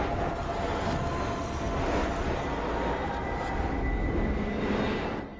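Loud, steady rushing rumble with a faint thin tone running through it, fading away at the end.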